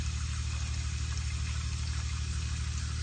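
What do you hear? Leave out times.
A stream of water from a hand-held tap nozzle pours and splashes into the stainless steel upper tank of a gravity water filter, filling it around the ceramic filter candles, over a low steady hum.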